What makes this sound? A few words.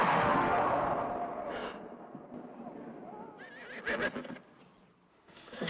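rifle volley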